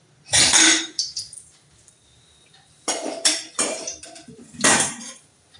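Stainless-steel kitchen pots and utensils clattering and clinking as they are handled. There is one loud clatter about half a second in, then a run of several knocks and clinks in the second half.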